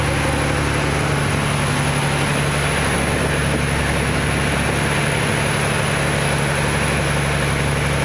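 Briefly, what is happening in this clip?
Fishing trawler's inboard engine running steadily under way, a constant low drone with a broad rush of wind and water over it.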